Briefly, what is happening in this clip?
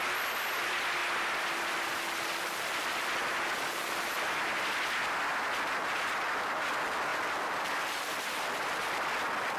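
A vehicle on the move: wind and road noise rushing over the microphone.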